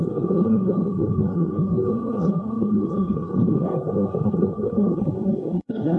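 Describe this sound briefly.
Boeing 737-800 cabin noise on the ground: a steady rumble with a constant high whine.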